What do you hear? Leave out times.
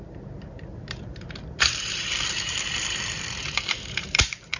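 Diecast model cars being handled: small clicks and clacks of metal-and-plastic bodies and of doors being opened.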